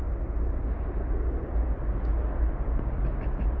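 Steady low rumble of an approaching freight train's diesel locomotives (an EMD unit leading two GE Dash 9s), still far off and running at full throttle.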